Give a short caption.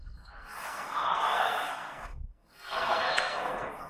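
A whiteboard duster wiping across a whiteboard in long rubbing strokes, about two or three in all.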